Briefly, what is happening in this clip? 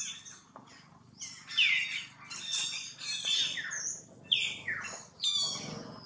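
Birds chirping.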